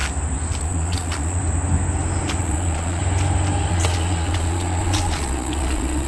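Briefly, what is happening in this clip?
Steady high-pitched drone of insects in the woods, with the regular taps of footsteps on a paved path.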